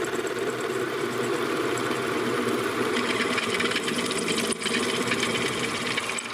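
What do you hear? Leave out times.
Drilling machine running with a twist drill cutting into a steel hexagon bar, a steady mechanical whir with the cutting noise of the bit.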